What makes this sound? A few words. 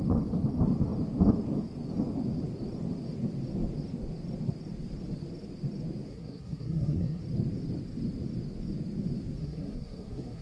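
thunder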